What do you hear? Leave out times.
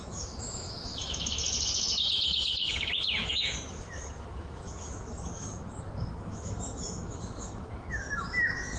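High-pitched outdoor animal calls.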